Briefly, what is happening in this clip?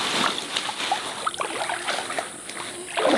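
Irregular splashing and sloshing of water in a shallow stream, over a steady high-pitched insect buzz.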